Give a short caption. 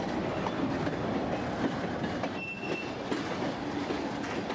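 Rail cars of a passing freight train rolling by.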